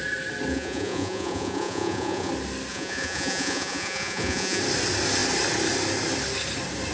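Low rumbling drone with long sustained tones from the fountain show's sound system, joined by a rising hiss about two and a half seconds in.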